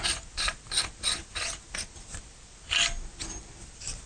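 Metal plumbing coupling being screwed by hand onto the threaded end of a metal pipe, the threads ratcheting in light, even clicks about three a second, then one louder click about three seconds in.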